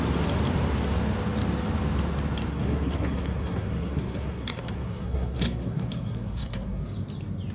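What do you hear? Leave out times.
Light metallic clicks and taps of a screwdriver and small parts against the cylinder head of a Yamaha Jupiter MX engine as the cam chain tensioner is being released.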